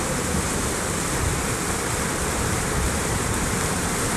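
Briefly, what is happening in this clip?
Floodwater rushing down a street in a heavy downpour, a steady, even roar with a hissing top.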